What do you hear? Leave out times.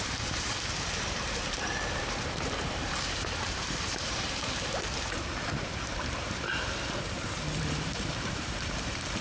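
Prawns sizzling on a hot stone slab over a wood fire, with the fire crackling.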